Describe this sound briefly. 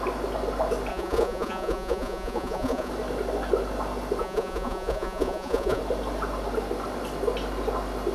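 Aquarium water bubbling and trickling steadily, with many small irregular pops, over a steady low hum.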